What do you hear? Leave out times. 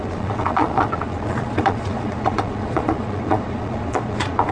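Light, irregular clicks and taps of small metal parts, a toggle switch and volume pot on their wiring harness, knocking against the wooden body of a semi-hollow guitar as they are worked in through the f-hole. A faint steady hum lies underneath.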